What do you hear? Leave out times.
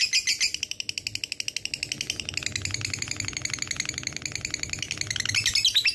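Lovebird ngekek: long bouts of very rapid, sharp chattering notes strung together into a fast trill.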